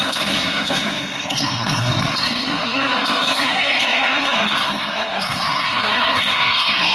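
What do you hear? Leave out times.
Basketball game in a sports hall: a basketball bouncing on the court floor and players' and spectators' voices, echoing in the large hall.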